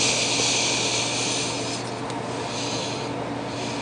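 A soft, steady hiss for about two seconds that then fades, followed by a couple of fainter hisses, over a low steady hum.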